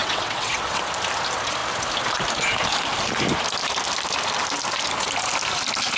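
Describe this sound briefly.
Water gushing steadily from a drainage pipe and splashing into a foam-covered basin, with much crackling.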